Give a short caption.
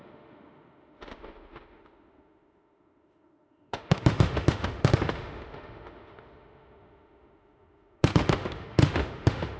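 Aerial fireworks shells bursting in the sky in groups of sharp bangs. Each group trails off in a long rumbling echo.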